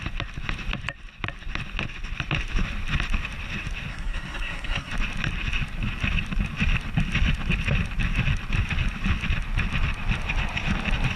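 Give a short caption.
Harness-mounted camera on a trotting border collie's back, knocking and rattling with every stride over a low wind rumble on the microphone.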